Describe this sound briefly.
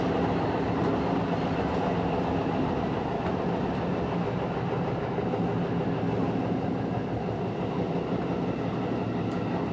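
Seibu 101-series electric train running, heard from the cab: a steady whine of several tones from the traction motors and gears over rumbling wheels, with wheels clicking over rail joints.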